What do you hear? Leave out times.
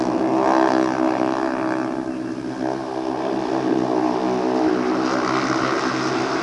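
Speedway motorcycle engines running hard and revving, their pitch rising and falling, with the sound changing abruptly a few times.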